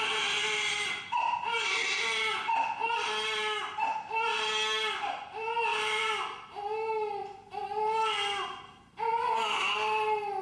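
A baby crying: repeated wailing cries of about a second each, with short breaths between.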